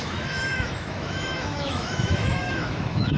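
An animal calling repeatedly: a series of short pitched calls, each rising and falling, roughly one a second, with a few low thumps near the end.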